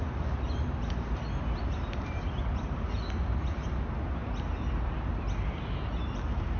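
Outdoor park ambience: a steady low rumble, with faint short bird chirps and light scattered ticks.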